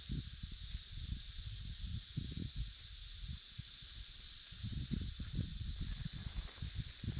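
Cicadas droning in one steady, high-pitched hiss. Irregular low rumbles run underneath, heavier in the second half.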